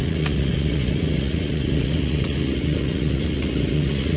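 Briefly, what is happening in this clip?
A small engine running steadily.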